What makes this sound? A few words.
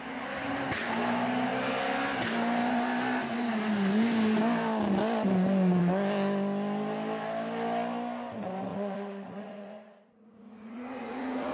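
rally car engine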